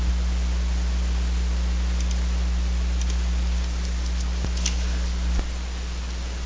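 Steady low hum and hiss of the recording room, with a few faint, sharp computer mouse clicks, two of them about a second apart past the middle.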